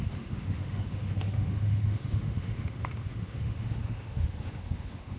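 A low, steady engine hum, with two faint clicks.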